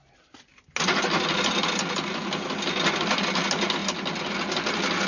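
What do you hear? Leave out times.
A few faint handling clicks.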